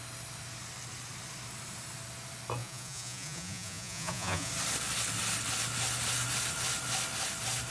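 Vegetables sizzling in oil in a skillet on a portable gas burner. About halfway through the sizzle grows louder and pulses in a quick, even rhythm as the pan is shaken over the flame.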